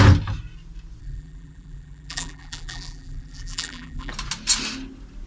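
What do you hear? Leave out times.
Side-cutting pliers snipping through steel wire with one sharp snap.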